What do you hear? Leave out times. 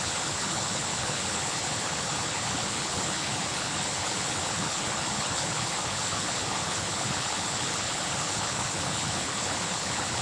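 Rushing water from a waterfall and the rocky stream below it: a steady rush of water.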